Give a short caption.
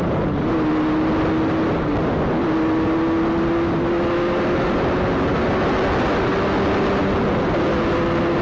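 Yamaha RD 350's two-stroke parallel-twin engine, freshly rebuilt, running under way.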